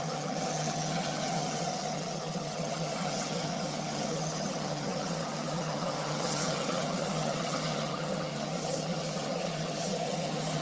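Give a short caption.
RAF helicopter running on the ground, a loud, steady engine and rotor drone with a held hum and whine.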